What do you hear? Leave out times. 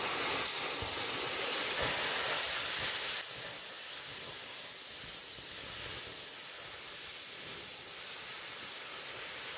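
Oxy-fuel cutting torch hissing steadily as it cuts through steel channel.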